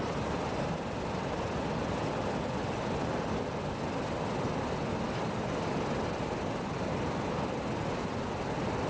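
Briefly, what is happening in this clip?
Flooded river water rushing over a low dam and churning into whitewater: a loud, steady roar of water.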